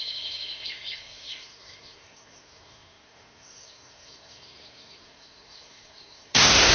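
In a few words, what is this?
TV static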